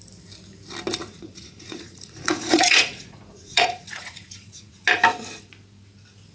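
Raw mutton pieces scraped with a wooden spoon from a ceramic bowl into a clay cooking pot: a handful of knocks and scrapes of wood and meat against bowl and pot, the loudest about three seconds in, then two sharp knocks near four and five seconds.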